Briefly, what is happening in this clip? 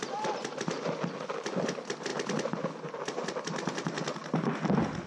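Paintball markers firing rapid strings of shots during a game.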